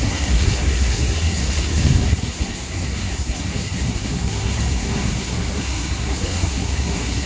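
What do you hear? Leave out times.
A steady low rumble dominates.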